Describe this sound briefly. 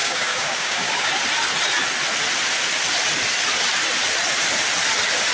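Steady rushing noise of storm rain and water on a wet road, heard from a moving vehicle.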